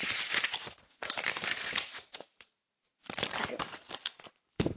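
Paper rustling and crinkling in three bursts as a booklet is handled, then a dull thump near the end.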